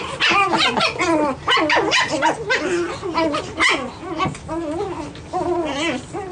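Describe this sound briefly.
Japanese Chin puppies yipping and barking in quick succession as they play-fight.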